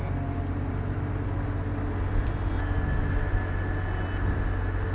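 A steady low droning hum with many overtones, not speech. A higher steady tone joins about three seconds in.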